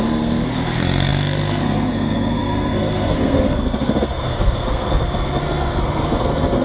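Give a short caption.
Engine of an off-road vehicle, heard close from a rider-mounted camera, running continuously under load, its pitch rising and falling with throttle and gear changes. Wind and trail noise lie underneath.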